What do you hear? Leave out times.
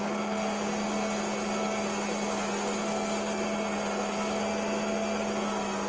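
Electric stand mixer running steadily at one speed, beating a cream mixture in its stainless steel bowl: an even motor hum with a strong low tone.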